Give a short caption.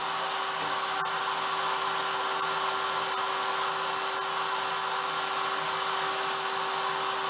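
Table-mounted wood router running at a steady high speed while dado cuts are pushed across the bit.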